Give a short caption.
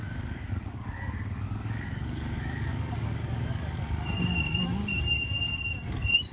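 Village street ambience.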